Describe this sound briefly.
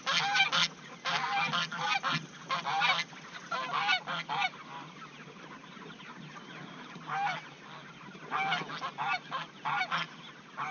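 Domestic geese honking.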